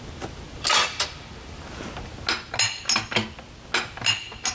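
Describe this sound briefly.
Metal clicks and clanks of a lever-operated farm jack ratcheting as its handle is pumped to lift and roll a heavy log.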